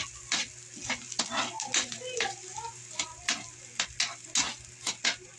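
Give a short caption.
Metal spatula tapping and scraping against a wok in quick, irregular strokes as sliced ginger and onion are stir-fried in oil, over a steady faint sizzle of the frying.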